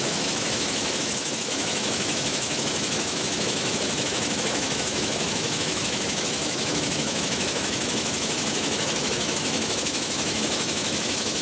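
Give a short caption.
Mount Washington Cog Railway train running on its rack track, heard from the coach: a loud, steady rush of mechanical running noise.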